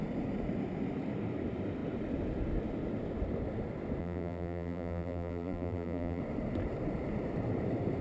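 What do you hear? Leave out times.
Stream water rushing steadily over a small waterfall and shallow rock cascades.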